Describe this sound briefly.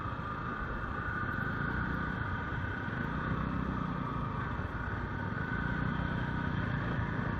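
Motorcycle engine running steadily as the bike rides slowly over a rough dirt road, with road noise.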